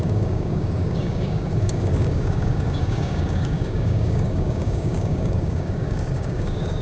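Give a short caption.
Steady low rumble of a vehicle's engine and road noise while driving in town traffic, with a few brief high-pitched tones.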